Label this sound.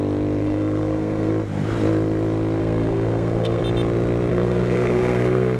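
motorcycle engine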